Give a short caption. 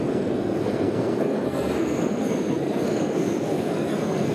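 Steady rumble of a Volgograd high-speed tram (Metrotram) train approaching through the tunnel into an underground station.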